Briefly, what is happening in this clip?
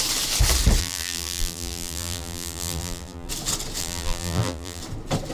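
A trading-card box being unwrapped.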